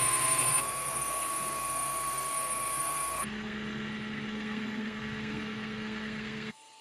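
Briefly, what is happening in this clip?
Dreame H12 Pro wet-dry vacuum's base station running its self-drying cycle: a steady fan whir with a thin high whine.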